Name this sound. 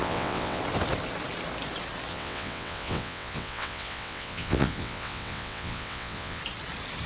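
rain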